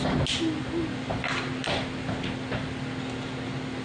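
Hard plastic Lego Bionicle pieces clicking as they are pressed and snapped together by hand: three sharp clicks in the first two seconds, the loudest about half a second in. After that only a faint steady hum remains.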